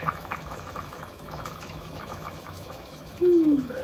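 Spoon scraping thick coconut milk out of a metal can into a pot of simmering soup, with soft scattered taps and clicks. Near the end comes a short, louder tone that falls in pitch, followed by a brief higher one.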